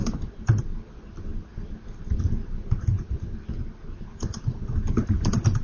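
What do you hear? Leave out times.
Typing on a computer keyboard.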